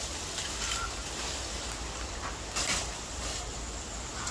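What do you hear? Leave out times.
Lumps of charcoal being poured from a sack into a metal coal pot, clattering in a run of small clicks and knocks.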